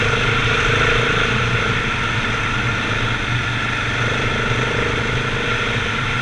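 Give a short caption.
Husqvarna 701 Enduro's single-cylinder four-stroke engine running steadily as the motorcycle rides along a gravel track, with an even rush of noise and small rises and falls in engine speed.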